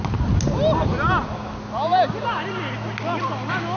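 Footballers' shouts carrying across an open pitch, short rising-and-falling calls coming one after another, with a few sharp knocks, the loudest about two-thirds of half a second in.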